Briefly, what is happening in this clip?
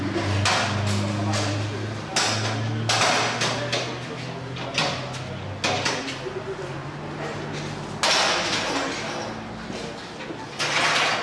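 Wooden festival benches and tables with folding metal legs being carried, set down and shifted on cobblestones.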